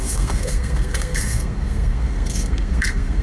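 Mustard seeds sizzling in hot oil in a frying pan, with a steady low hiss and scattered small pops and crackles as the seeds begin to splutter.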